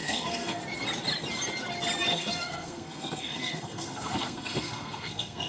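Loaded narrow-gauge sugarcane wagons rolling along the track, with short wheel squeals and clanking. The sound fades slowly as the train moves away.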